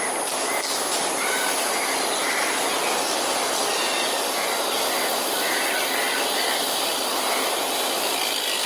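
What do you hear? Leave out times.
Birds calling around a roost tree: many short scattered calls and a few louder harsh calls.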